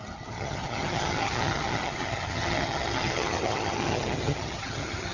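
Small waves breaking and washing up on a sandy beach, a steady surf noise, with wind rumbling on the microphone.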